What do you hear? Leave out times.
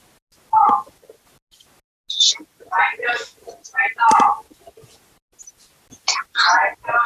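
Soft whispered and murmured speech in short, scattered phrases over a call's audio, as if someone were quietly counting to themselves.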